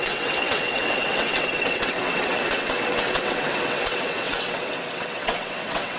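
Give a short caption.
Class 20 diesel locomotive passing close by at the head of a coach train.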